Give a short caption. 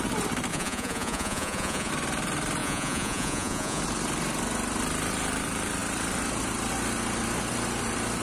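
Single-cylinder air-cooled Lombardini diesel of a two-wheel 'pat pat' tractor running steadily under load while driving, a loud, rapid chugging heard close beside the engine.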